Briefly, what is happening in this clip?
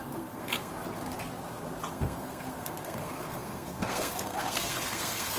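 Water lapping and sloshing against a docked boat's hull, with a few light knocks.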